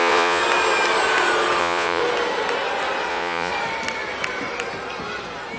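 Arena crowd reacting loudly to a wrestler's taunt on the microphone, a mass of shouts and cheers with single voices standing out, loudest at first and slowly dying down.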